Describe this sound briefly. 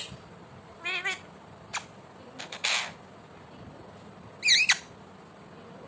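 An Alexandrine parakeet giving a series of short squawks and chirps, about six in all.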